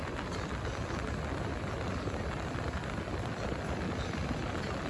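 Steady rush of air from a wall-mounted LG air conditioner's blower fan, heard right at the outlet, with a heavy low rumble from the airflow hitting the microphone.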